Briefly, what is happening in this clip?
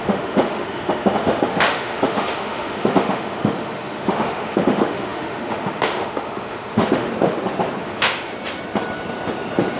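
New Year's Eve fireworks and firecrackers going off across a city.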